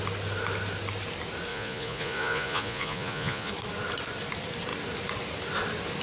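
A small dog licking and smacking peanut butter off a metal spoon: faint, wet mouth clicks and smacks scattered throughout, with a couple of sharper clicks about four seconds in.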